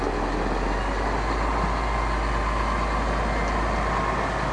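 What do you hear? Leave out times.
The 7.4-litre AGCO Power six-cylinder diesel engine of a 2015 Massey Ferguson 7624 tractor running under way.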